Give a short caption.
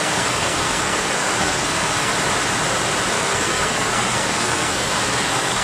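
MNTOOLS two-head wide-belt sanding machine running, a loud steady rushing hiss of the abrasive belts working a laminated board.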